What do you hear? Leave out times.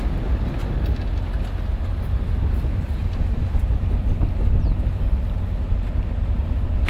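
Open safari game-drive vehicle driving on a dirt track: a steady low engine and road rumble that does not let up.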